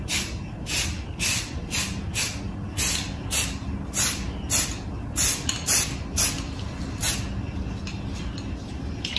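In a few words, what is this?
spray paint can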